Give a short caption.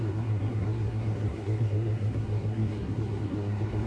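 Twin petrol outboard motors pushing a small yacht at cruising speed.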